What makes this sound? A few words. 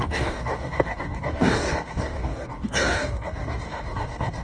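panting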